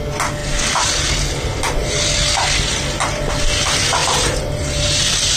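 Small electric motor and plastic gearbox of a toy RC off-road truck whirring as it drives across a floor mat. The whir swells and fades several times with throttle bursts, with a few light clicks.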